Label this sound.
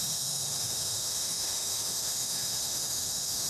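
river water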